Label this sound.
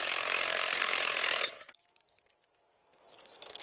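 power tool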